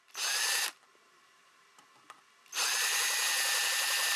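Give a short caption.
Ryobi cordless drill running in reverse, driving a screw extractor's burnishing end to cut a cone into the head of a stripped hex bolt.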